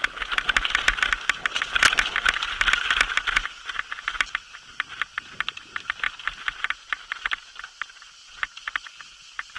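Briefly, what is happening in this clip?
Downhill mountain bike clattering over a rocky trail: a dense, uneven rattle of clicks from the chain and frame as the tyres hit stones.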